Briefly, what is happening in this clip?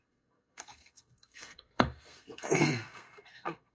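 Trading cards being handled and set down on a tabletop: scattered rustling and small ticks.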